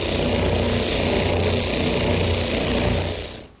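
Spindle sander running steadily, a low hum under a broad hiss, as the rounded end of a wooden leg is sanded against the drum; it stops shortly before the end.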